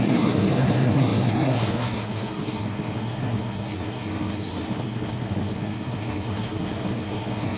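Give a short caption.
Diesel-electric locomotive passing close by at low speed, its engine running with a steady low hum.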